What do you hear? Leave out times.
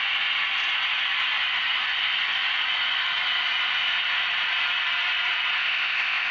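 Märklin model trains running on the layout: a steady mechanical rattle and whir of wheels on the track and small locomotive motors.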